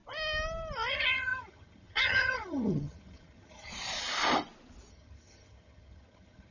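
Domestic cat meowing in protest at being pestered: a drawn-out two-part meow, then a second meow that slides steeply down in pitch, then a short breathy hiss about three and a half seconds in.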